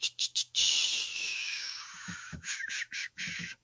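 Soft breath and mouth noises close to a desk microphone. A few short clicks come first, then a long breathy exhale about a second in, then more short clicks, over a faint steady hum.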